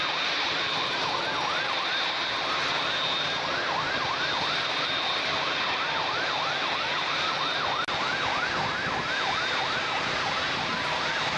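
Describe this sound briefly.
Boeing 787-8 jet engines running steadily at taxi power.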